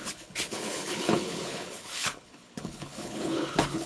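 A cardboard box being handled and slid across carpet: scraping and rubbing with a few light knocks.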